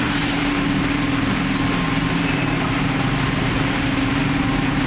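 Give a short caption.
Automatic car wash side brush spinning against a vehicle's body, its strips slapping rapidly among spraying water, over a steady motor hum.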